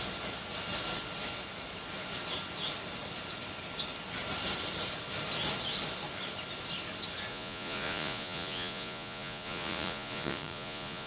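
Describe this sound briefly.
A songbird singing faintly.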